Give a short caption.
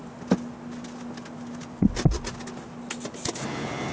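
Steel tube parts clicking and knocking as they are fitted and clamped in a bench vise.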